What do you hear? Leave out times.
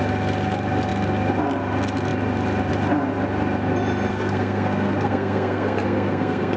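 Two-shaft plastic shredder running under load, its counter-rotating cutters tearing and crushing plastic bags and film with a dense crackle over the steady hum of the drive.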